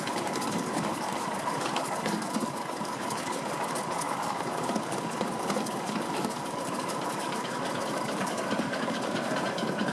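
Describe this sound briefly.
5-inch gauge miniature Krauss steam locomotive running under way, its exhaust beating in quick, even chuffs.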